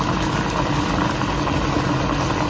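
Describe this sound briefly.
Rice and agar-agar in chicken broth boiling in a stainless steel pot on a stove, a steady bubbling.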